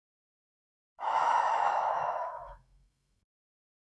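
A woman's long, audible exhale, lasting about a second and a half and starting suddenly, breathed out on the effort of pulling a dumbbell back up over her chest in a pullover.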